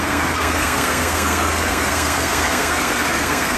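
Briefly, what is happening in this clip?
Steady rush of water spray and machinery from a Sonny's conveyor car wash tunnel in operation, with a low hum underneath and a couple of faint clicks.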